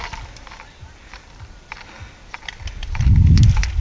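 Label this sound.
paintball gun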